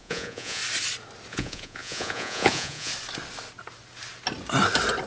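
Rustling with scattered light clicks and knocks, from hands handling tools and metal parts while working under a tractor, with a louder scuffling stretch near the end.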